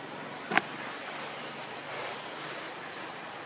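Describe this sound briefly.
Steady high-pitched insect chorus droning without a break.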